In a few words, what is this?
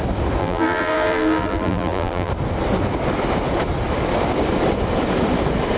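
train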